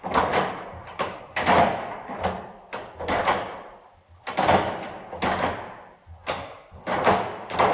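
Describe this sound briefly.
Metal clicks and clunks from a multipoint mortise door lock being worked by hand: a run of light, evenly spaced clicks.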